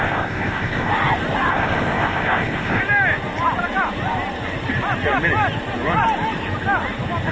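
Several voices calling out across a soccer pitch in short shouts, scattered through the whole stretch over a steady background hiss.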